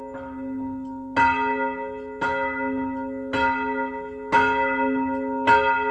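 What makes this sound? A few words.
church bell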